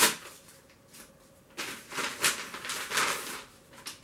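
A yellow padded paper mailing envelope being torn open and rustled, in a short burst at the start and a longer stretch of ripping and crinkling from about two seconds in, as a paperback is pulled out of it.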